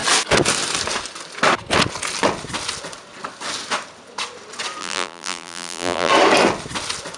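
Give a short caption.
A kite rustling and crackling as it is handled and run with.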